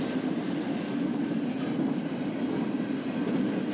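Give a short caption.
BNSF intermodal stack train's cars rolling steadily past on the rails, a loud continuous rumble of wheels on track with occasional clicks and a faint, steady high whine above it.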